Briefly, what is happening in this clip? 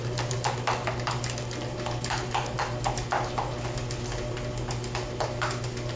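Plastic spatula scraping and tapping against a small stainless-steel bowl as mashed ripe banana and cinnamon are stirred together, in irregular clicks, over a steady low hum.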